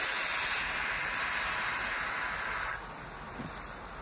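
A box mod vape with a 1.2-ohm 28-gauge coil in a rebuildable dripping atomizer being drawn on hard: a steady hiss of air and vapour pulled through the firing coil for about three seconds, then it stops.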